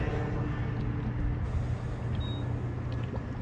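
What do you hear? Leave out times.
A motor engine running steadily with a low hum under a noisy background.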